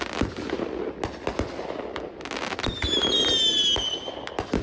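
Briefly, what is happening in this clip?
Fireworks going off: a steady run of sharp bangs and pops from bursting aerial shells, dozens of them, with crackling in between.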